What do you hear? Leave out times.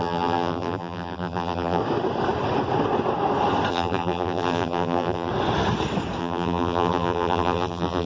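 WDM-3D diesel-electric locomotive sounding its horn.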